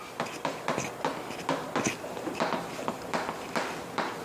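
Chalk writing on a chalkboard: uneven sharp taps of the chalk against the board, about three a second.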